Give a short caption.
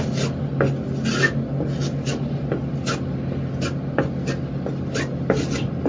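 Edge of a drywall offcut scraping and rubbing wet joint compound over a mesh-taped drywall patch.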